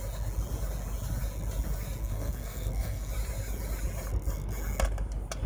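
Cotton-gloved hands handling a Canon F-1 SLR camera body: steady rubbing and scraping of the gloves against the metal body, with three light clicks near the end.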